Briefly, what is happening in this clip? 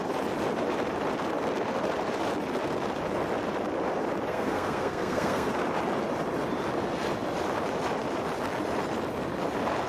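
Freight train of tank cars rolling past close by: a steady rumble and clatter of steel wheels on the rails.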